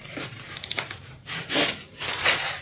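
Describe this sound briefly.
Handling noise from a silicone mold being pried apart and peeled off a cured epoxy casting: crinkling plastic sheeting and rubbing, tearing silicone in irregular scratchy bursts.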